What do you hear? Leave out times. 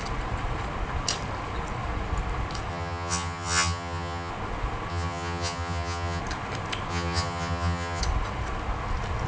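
Close-up eating sounds of someone eating rice and dal by hand: wet chewing and mouth clicks, with soft squishes of fingers mixing rice on the plate. Short clicks are scattered throughout.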